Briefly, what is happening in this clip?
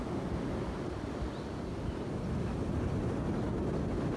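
Beach ambience of wind and surf.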